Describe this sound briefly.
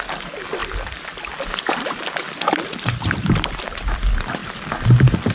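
Rain pattering on a rain jacket and the lake surface.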